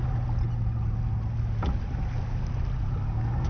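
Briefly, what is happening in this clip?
Yamaha outboard motor on a bass boat running steadily at low speed, a loud low hum.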